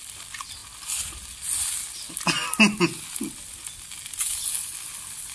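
Steady sizzling hiss of beef skewers cooking on a small charcoal grill, with faint scattered ticks. About two and a half seconds in, a man makes a short voiced sound of enjoyment while he chews.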